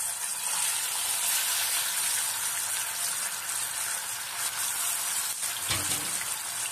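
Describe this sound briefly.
Rohu fish steaks frying in hot oil in a kadai: a steady sizzling hiss with fine crackles.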